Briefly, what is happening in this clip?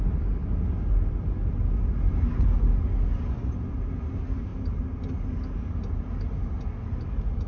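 Car cabin noise while driving.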